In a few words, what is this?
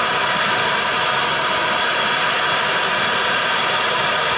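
gas torch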